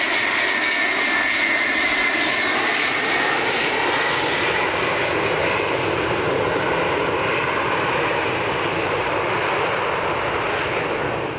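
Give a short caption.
Four turbofan engines of a Xian Y-20A transport, D-30KP-2s, running steadily as it flies low past with gear and flaps down.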